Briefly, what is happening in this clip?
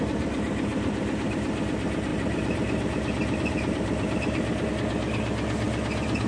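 1972 Ford F-350 wrecker's engine idling steadily.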